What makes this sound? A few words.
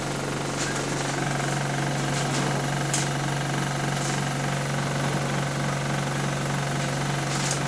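bus engine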